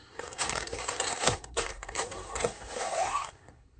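A ribbon being untied and drawn off a cardboard gift box, with rustling and a zip-like swish as it slides free. There is a rising swish about three seconds in, and the sound dies down near the end.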